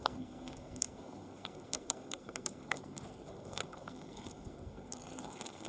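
Hands rubbing and squeezing flour in a steel bowl, with scattered light clicks and crunches, then water trickling from a plastic can into the flour near the end as dough is mixed.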